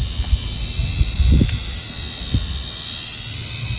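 A steady, high, thin buzzing whine coming from something caught and held in a dog's mouth, wavering a little near the end. A few soft low thumps sound about one and a half seconds in.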